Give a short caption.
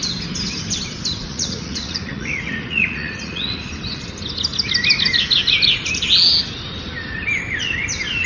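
Small songbirds singing.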